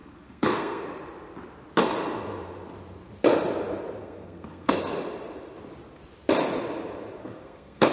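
Tennis balls struck with rackets in a baseline rally: six sharp hits about one and a half seconds apart, each ringing out in the echo of a large indoor tennis hall.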